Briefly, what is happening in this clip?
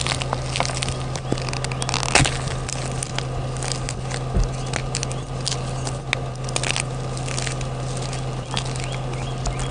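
Blocks of gym chalk crushed and crumbled between the hands over a pile of broken chalk, giving irregular sharp crunches and crackles.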